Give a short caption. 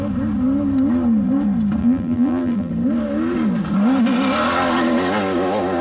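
Off-road desert race car's engine revving hard, its pitch rising and falling over and over as the throttle is worked on and off.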